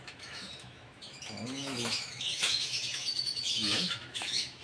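A group of African lovebirds chattering in high-pitched chirps, growing busier about one and a half seconds in, with short clicks and rattles from the wire cages being handled.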